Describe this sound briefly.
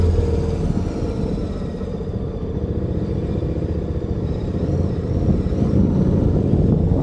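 Motorcycle engine running on the road, with wind noise on the microphone.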